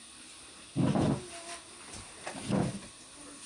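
Two dull scraping bumps about a second and a half apart as a plastic chair is moved and sat on at a table.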